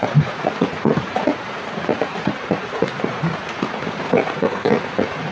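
Raindrops falling into puddles on wet ground: scattered, irregular drips and taps, several a second, over a faint hiss.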